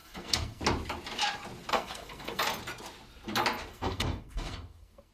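A door being handled: a string of knocks and clunks, then a heavier clunk of a hard object set down on a wooden bedside table about four seconds in.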